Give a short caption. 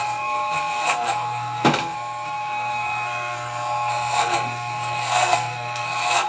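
Corded electric hair clippers buzzing steadily while shaving long hair, with frequent short crunching noises at irregular intervals as the blades cut through the hair.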